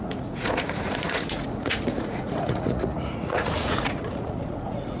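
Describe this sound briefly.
Soft footsteps and shuffling movement in a small room, a few irregular light sounds over a faint steady hum.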